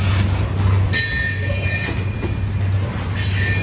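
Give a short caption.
Covered hopper cars of a freight train rolling past close by: a steady rumble of steel wheels on rail.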